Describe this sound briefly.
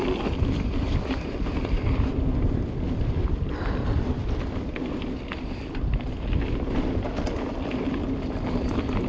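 Dartmoor Primal mountain bike rolling down a singletrack trail: wind rushing over the microphone and tyres on dirt, with a steady hum and short clicks and rattles from the bike.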